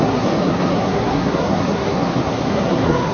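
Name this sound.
stream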